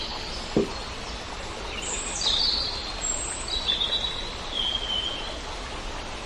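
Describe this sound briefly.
Small birds chirping and calling on and off over a steady background hiss.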